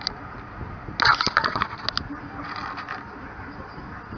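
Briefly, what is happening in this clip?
Hard plastic toy army men clicking and clattering as they are handled and dropped onto a pile of soldiers on a desk.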